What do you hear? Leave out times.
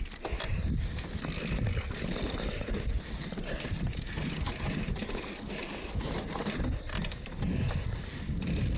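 Mountain bike ridden along a forest trail: tyres running over the dirt with an uneven rumble, and the bike clattering and knocking over bumps.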